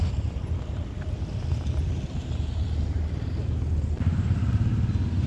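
A steady low engine rumble, growing louder about four seconds in.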